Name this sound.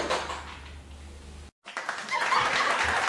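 applause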